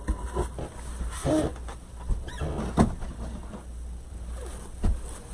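Light handling noises: ribbon and craft materials being rustled and handled on a worktable, with a few soft knocks and clicks over a low steady hum.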